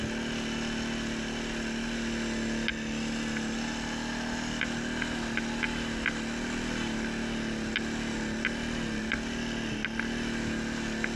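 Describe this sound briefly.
ATV engine running at a steady, even pitch while riding a rough dirt trail.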